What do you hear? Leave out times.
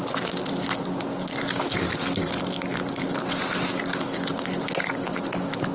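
A cat chewing and crunching through a whole raw day-old chick, with many short, irregular crunches as the bones break, over a steady low hum.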